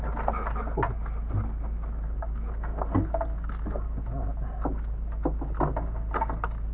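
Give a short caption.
Scattered scraping, rustling and knocking from someone working in a dirt-floored crawlspace under a house, over a steady low hum.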